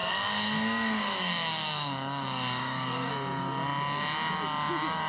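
Mitsubishi Pajero TR4's engine running hard at high revs while the 4x4 climbs a steep off-road slope, its pitch wavering a little as the load changes.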